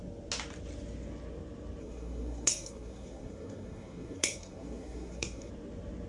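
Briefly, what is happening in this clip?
Stainless steel toenail nippers cutting through thick, fungus-thickened toenails.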